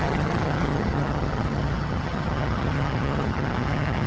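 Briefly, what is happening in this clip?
Street traffic noise.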